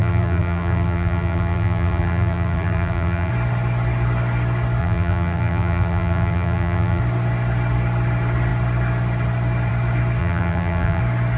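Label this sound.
hot air station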